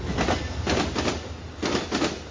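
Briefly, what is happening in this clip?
Amtrak Downeaster passenger train passing at speed, led by a GE Genesis diesel locomotive.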